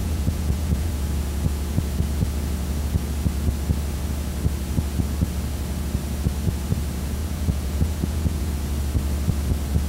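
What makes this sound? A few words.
electrical hum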